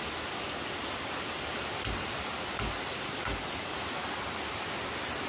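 Three sharp knocks, a little over one and a half seconds in and under a second apart, over a steady background hiss.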